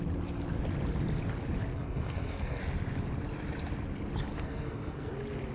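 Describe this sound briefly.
A low, steady engine hum with wind noise on the microphone.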